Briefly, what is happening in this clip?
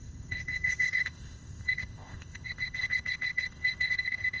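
Handheld metal-detecting pinpointer beeping at one fixed high pitch as it is probed around a dig hole.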